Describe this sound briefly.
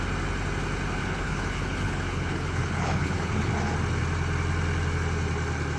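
A vehicle engine idling steadily.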